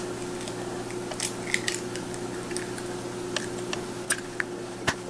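Eggs being cracked by hand: a few short, sharp cracks and crackles of eggshell, the sharpest about four and a half seconds in.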